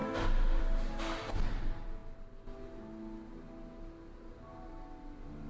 abends in der musikschule, gang durch das gebäude begleitet von verschiedenen musikalischen etitüden und schritten und dem knarzen des flurbodens
project: :resonanzen - neanderland soundmap nrw: social ambiences/ listen to the people - in & outdoor nearfield recordings
musikschule, 19 April, 10:45